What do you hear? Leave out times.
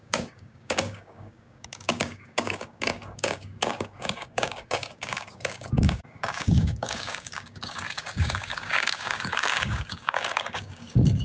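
Slime being squeezed and kneaded by hand, crackling and popping with many sharp clicks.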